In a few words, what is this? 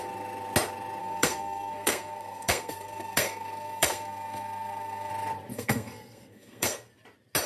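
hammer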